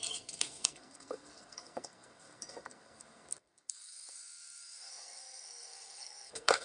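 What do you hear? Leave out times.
Metal workshop parts being handled: scattered clinks and knocks of steel pieces on a bench.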